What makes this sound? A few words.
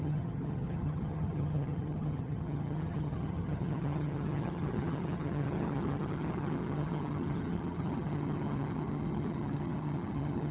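traffic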